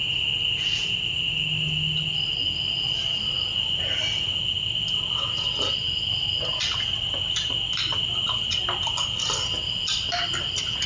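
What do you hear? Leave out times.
Crickets trilling steadily on one high note.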